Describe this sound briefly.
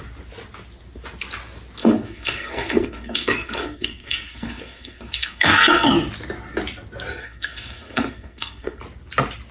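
Two people eating at a table: chopsticks and spoons clicking against bowls and a pan, with chewing and slurping.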